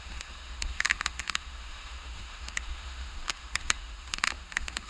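Storm wind buffeting the microphone as a steady low rumble, over the hiss of rain, with frequent sharp clicks scattered throughout.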